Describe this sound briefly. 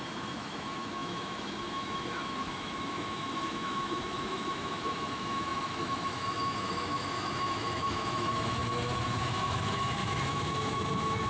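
NS Sprinter Lighttrain electric multiple unit running along the station platform. It grows louder with a steady whine.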